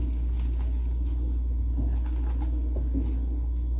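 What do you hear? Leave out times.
Plastic cling film being pressed and smoothed by hand onto soft filling in a glass dish: faint crinkling and light ticks.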